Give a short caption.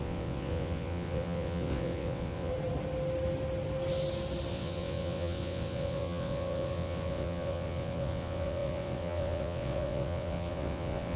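Z20500 Transilien double-deck electric train heard from inside its motor car under hard acceleration: the traction motor whine rises steadily in pitch over a steady running rumble.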